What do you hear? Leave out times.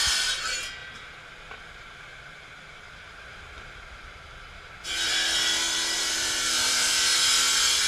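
Diamond chop saw cutting glass tubing into rings.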